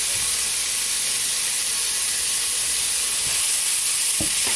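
Sprouted mung beans sizzling in a frying pan: a steady high hiss that grows louder about three and a half seconds in as they are stirred with a wooden spatula, with two light knocks of the spatula against the pan near the end.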